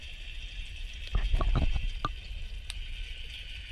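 Muffled sound from a camera submerged in a fish pond: a steady hiss, broken by a quick cluster of about six knocks and clicks between one and a half and two and a half seconds in.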